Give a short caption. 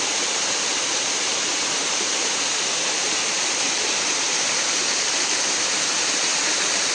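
A small forest stream cascading over rocks in a low fall, a steady rush and splash of water.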